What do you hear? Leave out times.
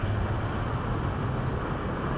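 Steady wind noise from the airflow of paraglider flight, rushing and buffeting against the camera's microphone.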